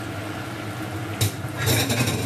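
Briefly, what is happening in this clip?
A steady low mechanical hum runs throughout.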